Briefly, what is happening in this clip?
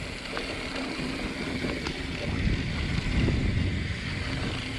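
Mountain bike being ridden along a dirt trail: tyre and trail noise with scattered clicks and rattles, over a heavy low rumble that rises and falls.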